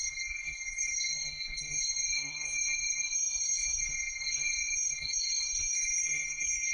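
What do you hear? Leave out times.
A group of Japanese wind chimes, among them Myochin iron fire-chopstick chimes and a Nambu cast-iron bell, ringing together in the breeze with many clear, high overlapping tones.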